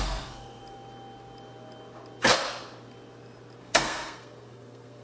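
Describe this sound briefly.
Three heavy bangs on a door, each ringing off briefly in a small room.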